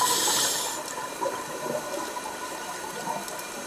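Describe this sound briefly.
Scuba regulator exhaust underwater.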